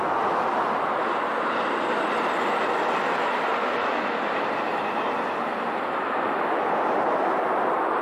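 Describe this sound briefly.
Freight train running in the distance.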